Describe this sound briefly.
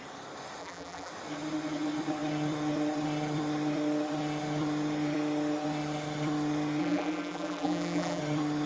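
CNC router spindle and end mill cutting plywood.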